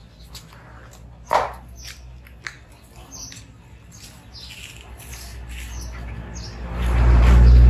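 Short high chirps scattered throughout, a sharp knock about one and a half seconds in, and a low rumble swelling over the last two seconds.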